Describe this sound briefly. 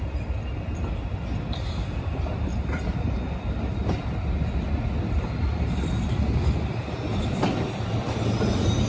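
Class 56 diesel locomotive's Ruston-Paxman V16 engine working hard as it hauls a passenger train away, heard from an open coach window, over the steady clicking of wheels on rail joints.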